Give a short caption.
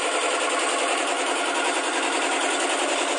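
Machinery running steadily with a fast, even mechanical rattle.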